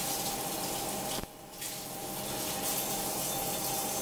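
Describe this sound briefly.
Kitchen tap running steadily into a sink or pot, over a steady hum.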